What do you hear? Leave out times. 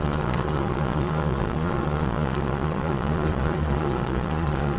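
1938 Graham-Bradley tractor's six-cylinder engine running steadily as the tractor drives along the road, heard from the driver's seat.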